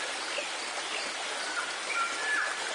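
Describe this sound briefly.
Nature ambience: a steady hiss of running stream water with short high chirps scattered over it.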